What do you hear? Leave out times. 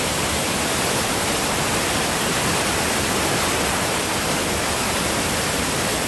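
Whitewater of a river cascading and rushing through a rocky gorge: a loud, steady rush of water with no breaks.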